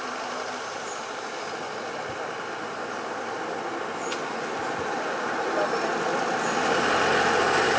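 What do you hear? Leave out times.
A road vehicle's engine and road noise growing steadily louder as it comes close.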